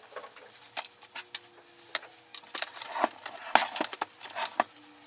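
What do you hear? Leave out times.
Packing tape and plastic wrapping being peeled and pulled out of a new HP Envy 7155 printer, with irregular crinkling, rustling and sharp clicks and knocks as its plastic lid and body are handled.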